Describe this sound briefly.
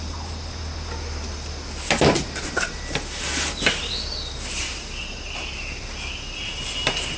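Wooden hand loom knocking and clattering as the weaver works the beater and rods.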